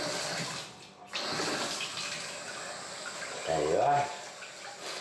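Kitchen tap running as hands are washed under it, a steady rush of water that briefly cuts out about half a second in. A short voiced sound is heard about three and a half seconds in.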